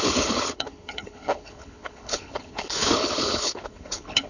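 Someone eating cold noodle soup with enoki mushrooms: two long slurps of noodles, one at the start and another about three seconds in, with small clicking mouth and chewing sounds between.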